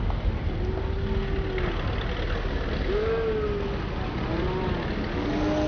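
A rock bouncer buggy rolling over and tumbling down a rocky hill, its engine running loudly the whole time, with spectators letting out several long rising-and-falling shouts.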